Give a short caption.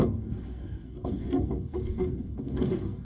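Plastic water filter housing bowl being screwed onto its head by hand.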